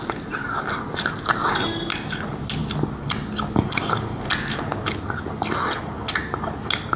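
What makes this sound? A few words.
clicks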